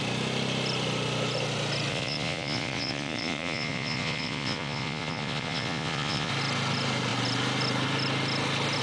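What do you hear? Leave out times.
ATV engine running at a distance.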